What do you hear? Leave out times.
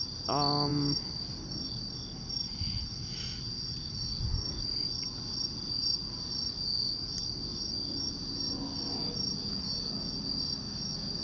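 Night insects trilling: a steady high-pitched trill with a faster pulsing chirp just above it, continuing unchanged.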